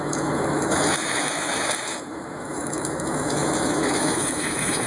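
Garden hose spraying water, hosing down a dog cage. The stream's loudness rises and falls, dipping briefly about two seconds in.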